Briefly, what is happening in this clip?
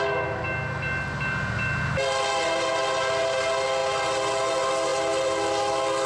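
Union Pacific SD70M freight locomotives blowing their horn as they approach and pass.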